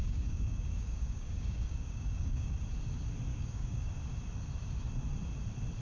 Upper Deerfield Township, NJ, USA - approaching thunderstorm
Approaching thunderstorm (good headphones or speakers needed to achieve base reproduction) with insects chanting and distant green frog gulping. Nearby road traffic. Lakeside recording.